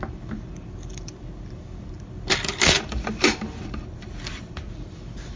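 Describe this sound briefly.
Metal coins clinking in the hand.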